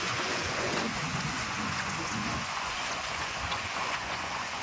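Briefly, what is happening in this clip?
Small choppy waves on a reservoir lapping and splashing against shoreline rocks in a steady wash of water noise, with wind buffeting the microphone in an unsteady low rumble.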